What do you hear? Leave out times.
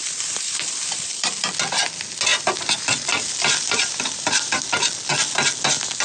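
A metal spatula scrapes and taps repeatedly on a steel griddle top as cold leftover rice is chopped up and stirred, with frequent sharp clicks over a steady sizzle. The rice is frying in oil with a splash of water, which steams to loosen it.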